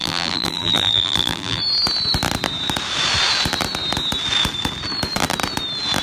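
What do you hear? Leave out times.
Fireworks finale barrage: a rapid, dense string of bangs and crackles.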